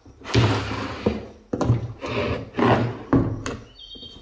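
Old wooden speaker cabinet being handled and turned over on a wooden surface: a series of short wooden knocks and thuds, about eight in all.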